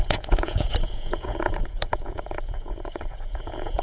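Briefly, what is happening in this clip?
Muffled underwater water noise picked up by a camera held below the surface while snorkelling.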